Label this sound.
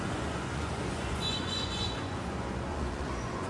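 street traffic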